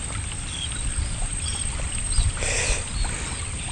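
Outdoor wind rumbling on the microphone over open pond water, steady and low. A brief burst of noise comes about two and a half seconds in.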